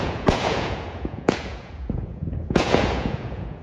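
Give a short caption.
Aerial fireworks going off.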